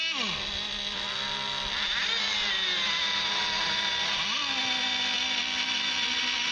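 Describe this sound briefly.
Several 1/8-scale radio-controlled racing boat engines running at high revs, a layered high-pitched whine whose pitch rises and falls as the boats pass and turn on the course.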